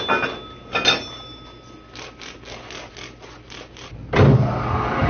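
Metal clanks as a dually truck wheel is set against the bead breaker of a 1967 Coats 1010 tire changer, then a run of light clicks. About four and a half seconds in a sharp thump, followed by a low rumble as the air-powered bead breaker presses on the tire to break the bead.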